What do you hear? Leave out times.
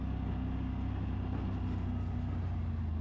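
Side-by-side UTV engine running at trail speed, its pitch rising and falling with the throttle.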